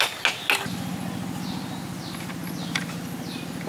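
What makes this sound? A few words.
bamboo parts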